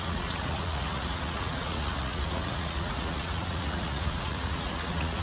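Steady low machine hum under a constant hiss like running water, with no distinct splashes or knocks.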